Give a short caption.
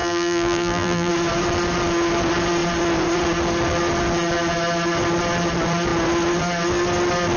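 Quadcopter drone's electric motors and propellers whining steadily in flight, heard close up through the drone's own onboard camera.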